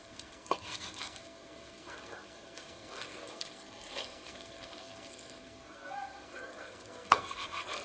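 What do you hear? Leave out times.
Kitchen knife slicing boiled beef tongue on a wooden cutting board: soft cutting strokes, with a few sharp taps of the blade on the board. A faint steady hum runs underneath.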